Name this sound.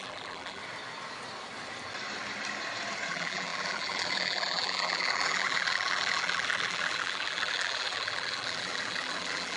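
model train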